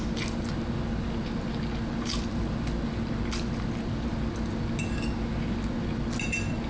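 A metal fork clicking against a plate of noodles, about half a dozen light clicks, the last few ringing briefly, over a steady low hum.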